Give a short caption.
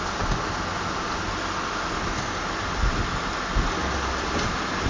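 Tow truck engine running hard under load as it pulls a stuck car through snow.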